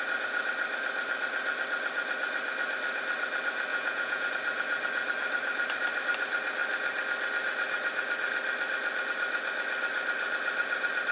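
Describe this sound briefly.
Oil-film friction test machine running: its electric motor drives a rotating steel part against a test sample in motor oil heated to 100°C, giving a steady high-pitched whine.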